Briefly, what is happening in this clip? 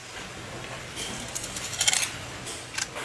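A large knife slicing through raw tuna loin and scraping against a stainless-steel table.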